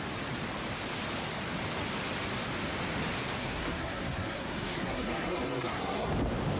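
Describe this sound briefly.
Loud rush of whitewater rapids heard from a kayak as it runs them. The noise swells and eases as the boat passes through the waves.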